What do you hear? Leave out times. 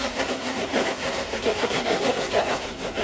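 A rubber balloon and a ping pong ball rubbed quickly back and forth on hair, a steady run of rapid scrubbing strokes, building up a static charge.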